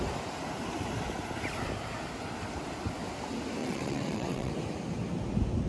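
Ocean surf washing over a rocky shore as a steady rush, with wind gusting on the microphone, most strongly about five and a half seconds in.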